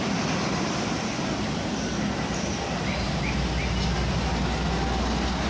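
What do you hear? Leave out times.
Steady wash of crowd noise in a busy hall.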